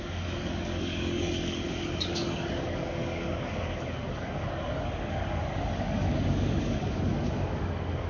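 Steady low rumble of a motor vehicle engine, growing louder about five and a half to seven and a half seconds in. A single sharp click comes about two seconds in.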